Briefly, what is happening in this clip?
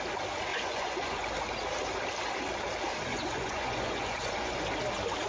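Stream water running steadily, an even rushing sound.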